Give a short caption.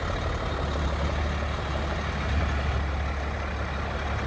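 International 4900 service truck's diesel engine idling steadily.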